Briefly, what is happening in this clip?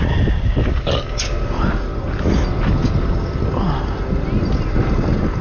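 Wind buffeting the microphone, a steady low rumble.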